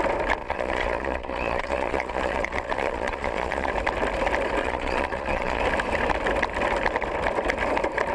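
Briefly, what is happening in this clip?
Axial Deadbolt RC trail truck driving over snow, heard from a camera mounted on the truck: its electric motor and drivetrain gears give a steady whine, with frequent small knocks and rattles from the chassis.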